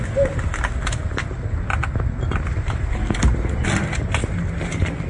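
A dove cooing a three-part coo (short, long, short), once near the start and again near the end. Scattered sharp clicks and rustles of footsteps and handling come in between, as a plate is set down on a wooden board.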